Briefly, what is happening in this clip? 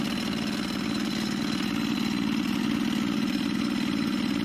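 Walk-behind tractor's small single-cylinder engine running steadily, a continuous even chugging with no change in speed.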